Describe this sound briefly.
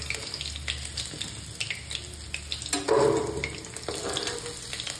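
Fish pieces sizzling in hot oil in a metal kadhai while a metal spatula scrapes and taps along the pan, lifting the fried pieces out. A scatter of small clicks runs through it.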